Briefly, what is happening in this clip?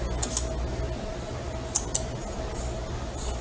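Computer mouse clicking now and then, single clicks and quick double clicks, over a faint steady electrical hum.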